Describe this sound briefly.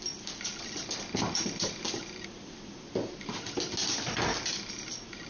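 A Bengal cat and a small dog play-wrestling: claws scrabbling and a bath mat scuffing on a vinyl floor, with collar jingling, in two spells.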